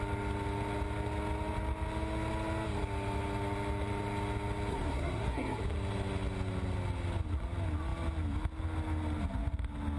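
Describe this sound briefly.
Onboard sound of a Triumph Daytona 675's three-cylinder engine at speed on a race track, under steady wind rush.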